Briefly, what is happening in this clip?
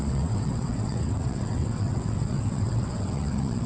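Insects trilling steadily at a high, even pitch, over a constant low rumble.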